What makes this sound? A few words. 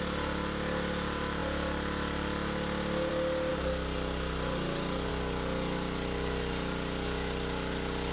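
generator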